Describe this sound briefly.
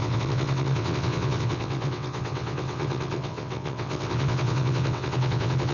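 Computerized embroidery machine stitching at speed: a fast, steady needle clatter over a low motor hum.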